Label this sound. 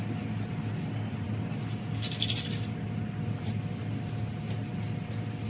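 hum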